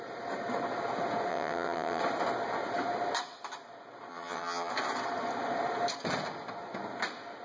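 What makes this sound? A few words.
machine hum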